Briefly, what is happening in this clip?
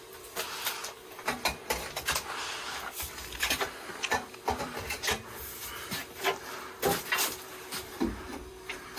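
Irregular metal clicks and knocks of brass fittings, valve parts and tools being handled and fitted together on a copper water line, over a faint steady hum.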